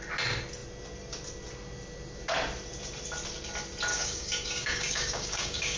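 Whole spices, bay leaf and cinnamon, going into hot oil in a kadai for tempering: two sharp knocks about two seconds apart, then the oil sizzling and crackling, thicker from about three and a half seconds in.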